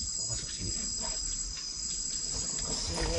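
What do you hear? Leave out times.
Chorus of night insects: a steady high-pitched ringing with a higher chirp pulsing evenly above it. Faint low voices murmur now and then.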